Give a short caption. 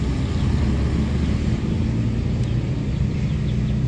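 Steady low rumble.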